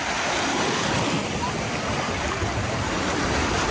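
Sea surf washing on a shore, a steady rushing noise that starts abruptly.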